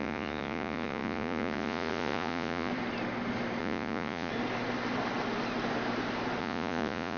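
Steady drone of a large car ferry under way, with an even rushing noise of water and wind.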